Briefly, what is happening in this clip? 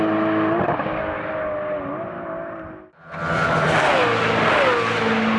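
BMW Z4 GT3 race car's V8 engine running hard past the trackside in three clips.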